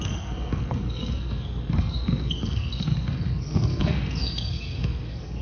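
Many short high-pitched squeaks from basketball sneakers on a hardwood gym floor, with a basketball bouncing on the court, in a large, echoing gym.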